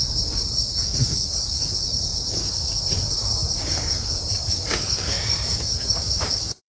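A steady, shrill chorus of forest insects droning without a break, which cuts off abruptly near the end.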